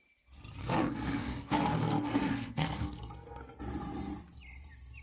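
Big cats roaring in a fight: a run of loud roars starts about half a second in and eases off after about four seconds.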